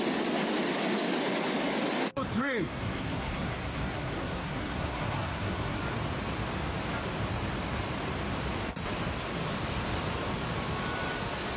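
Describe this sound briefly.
Fast mountain stream rushing over rocks in white-water rapids, a loud, steady noise.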